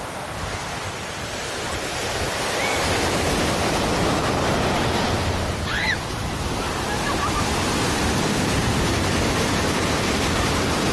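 Ocean surf breaking and washing up a sandy beach, a steady rush that swells about two and a half seconds in and stays loud, then cuts off suddenly near the end. A brief high squeak rises over it around the middle.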